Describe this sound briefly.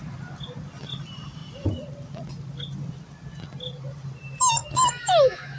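Young Rhodesian Ridgeback puppies play-fighting.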